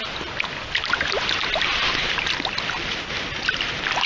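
Light splashing and dripping as a hooked rainbow trout thrashes at the surface of shallow stream water, with many small irregular splashes over a steady wash of water.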